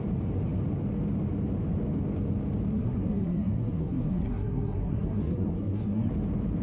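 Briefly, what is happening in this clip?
Cabin noise of an Airbus A320-214 on short final, its CFM56 engines and the airflow making a loud, steady rumble with a low hum.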